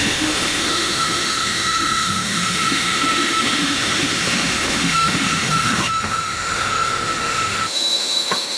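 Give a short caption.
Band saw running and cutting a curve through a thick block of wood.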